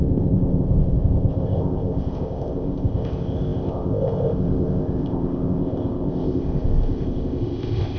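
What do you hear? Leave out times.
Wind buffeting the microphone outdoors: a steady low rumble that swells and eases, with faint distant voices underneath.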